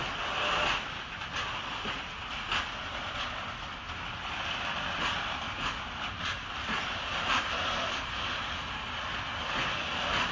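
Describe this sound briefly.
Loaded coal train of open freight wagons rolling slowly out. A steady rumble of wheels on rail comes with many short clicks and clanks.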